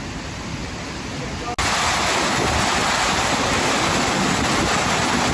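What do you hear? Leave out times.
Small waterfall pouring into a rock pool.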